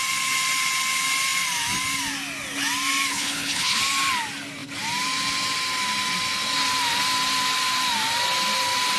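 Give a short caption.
Corded electric drill spinning a steel wire cup brush against a rusted iron railing to scrub off rust, a faint whine over a scratchy rasp.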